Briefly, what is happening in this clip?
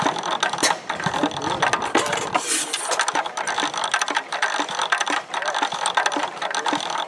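Economy 4 HP hit-and-miss gas engine and its chain-and-sprocket drive running, with a fast, steady mechanical clatter.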